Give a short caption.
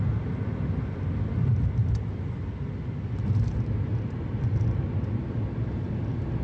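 Steady road noise inside a moving car's cabin: a low, even rumble of tyres on wet pavement and engine hum.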